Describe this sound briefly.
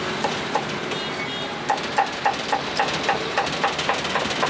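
Meat cleaver chopping roast and braised pork on a thick wooden chopping block.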